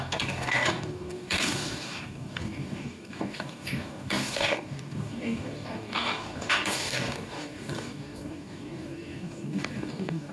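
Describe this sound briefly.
Long metal spoon stirring pasta in a brothy sauce in a stainless steel sauté pan, clinking and scraping against the pan at irregular intervals.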